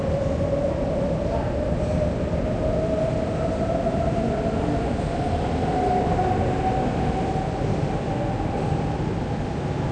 Walla from outside of a Medellin's metro station Stereo. Recorded with Zoom H3-VR.